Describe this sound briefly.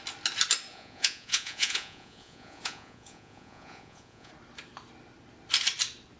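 Smith & Wesson M&P Shield pistol being disassembled by hand: a series of sharp metallic clicks and snaps in quick clusters.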